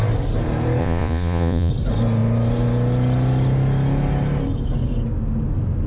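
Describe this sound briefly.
Supercharged V8 of a Shelby GT500 with a VMP Gen 3R supercharger, driven hard.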